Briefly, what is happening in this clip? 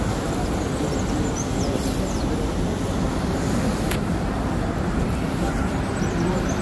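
Steady ambience of a busy city square: a continuous hum of bus and car traffic mixed with a murmur of distant crowd voices.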